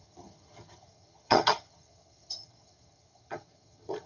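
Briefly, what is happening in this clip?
Handling sounds of a measuring tape being laid and pressed along the edge of a plywood board.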